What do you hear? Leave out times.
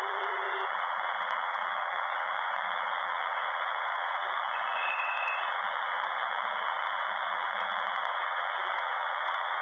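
Voyager 2 Plasma Wave Science instrument recording from the Saturn flyby, played as sound: a loud, steady radio-like hiss with a steady higher tone above it, from Saturn's magnetosphere. Short high tones switch on and cut off abruptly several times, with a few sharp clicks; these are interference from the spacecraft itself.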